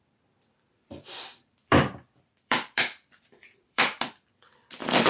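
A deck of oracle cards being shuffled and handled: a string of sharp snaps and short swishes starting about half a second in, the last swish longer.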